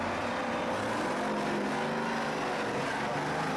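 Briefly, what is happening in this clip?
Off-road trial truck's diesel engine revving.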